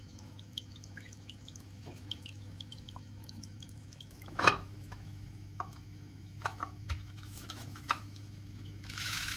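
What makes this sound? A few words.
soil pouring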